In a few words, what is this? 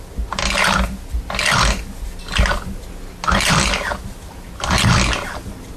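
model engine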